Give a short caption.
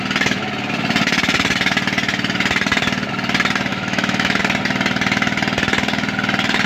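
Single-cylinder diesel engine of a công nông farm cart running steadily with a rapid, knocking chug while it hauls a load of coffee sacks, dipping briefly in level now and then.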